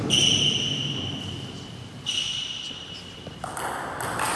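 Table tennis rally: the celluloid-type ball knocks off the rackets and the table several times in quick succession near the end. Before that come two high ringing pings, each fading within a second.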